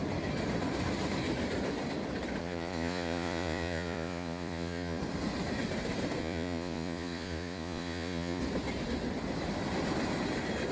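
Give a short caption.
Freight cars of a mixed freight train rolling past at speed: a steady rumble of steel wheels on rail, with clacking as the wheels cross the rail joints.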